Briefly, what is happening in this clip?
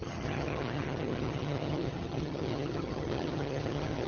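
Surf breaking close at hand and washing up a sandy beach: a steady rush of churning water and foam.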